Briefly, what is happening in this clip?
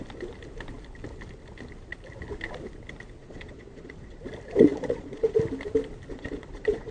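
Muffled underwater water sounds.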